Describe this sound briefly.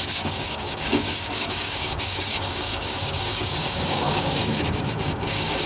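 A Scotch-Brite pad scouring the lower liner sealing surface inside the cast-iron block of a CAT D13000 engine, with brake cleaner, to clean up the machined seal area.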